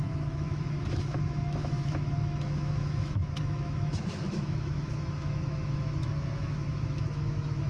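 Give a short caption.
Car engine idling steadily, heard from inside the car's cabin.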